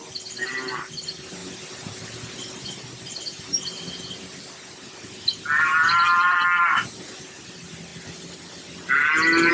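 Two long, drawn-out vocal calls, one about five and a half seconds in and a louder one about nine and a half seconds in, after a quiet stretch.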